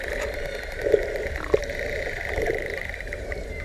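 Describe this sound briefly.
Underwater sound among a pod of Hawaiian spinner dolphins.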